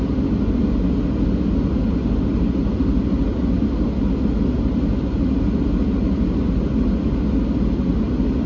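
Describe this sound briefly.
Steady low rumble inside the cabin of a stationary car, its engine idling.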